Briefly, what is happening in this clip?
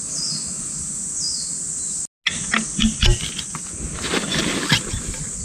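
Insects buzzing steadily at a high pitch.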